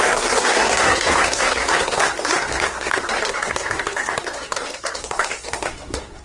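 A group of people applauding by hand, a dense run of clapping that thins out over the last two or three seconds.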